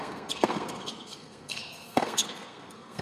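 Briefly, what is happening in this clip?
Tennis rally on an indoor hard court.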